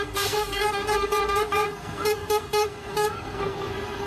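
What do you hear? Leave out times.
Lorry air horns sounding as trucks pass.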